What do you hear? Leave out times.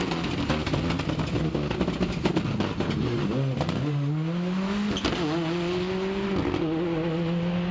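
Ford Escort RS Cosworth rally car's turbocharged four-cylinder engine running hard at steady revs.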